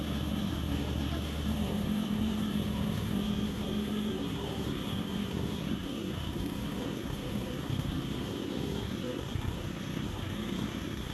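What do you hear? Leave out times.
Small engine of the Thunderstorm generator rig running steadily, driving a generator under load.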